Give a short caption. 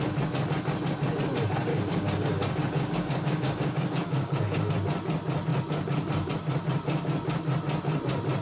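CNY E960 computerized embroidery machine stitching a design, its needle going in a fast, even rhythm of strokes over the steady running of its motor.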